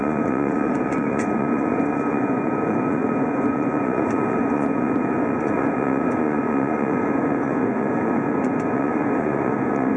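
Airbus A320 cabin noise during the climb-out after takeoff: the steady rush of jet engines and airflow heard from inside the cabin, with a few thin, steady high whines above it.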